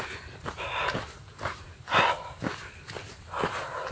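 Footsteps on a dry dirt mountain trail, faint, about two steps a second.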